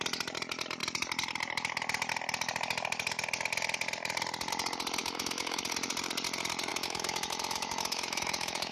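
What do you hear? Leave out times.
TVS 50 moped's 50cc two-stroke single-cylinder engine running loud with its silencer removed, exhaust blasting straight out of the bare port.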